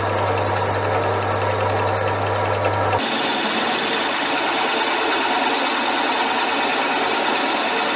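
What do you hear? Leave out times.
Drill press running and drilling into a mini lathe's green tailstock casting: a steady motor hum with the cutting sound of the bit.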